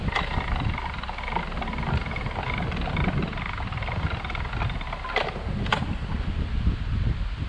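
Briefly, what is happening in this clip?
Canal lock paddle gear being wound with a windlass.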